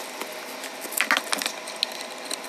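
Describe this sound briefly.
An Apple Pencil and its cardboard box being handled on a wooden desk.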